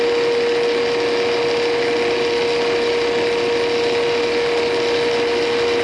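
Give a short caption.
Intorex CI 1500 hydraulic copy lathe running steadily as it turns a wooden baseball bat blank, a loud even hum with one strong steady tone over a noisy cutting hiss.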